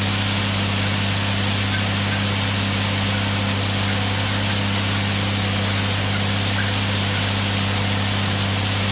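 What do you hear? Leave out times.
John Deere 4555 tractor's six-cylinder diesel running steadily under load while it pulls a 635 disk through corn stalks: a deep engine drone under a rushing hiss from the disk cutting through stalks and soil.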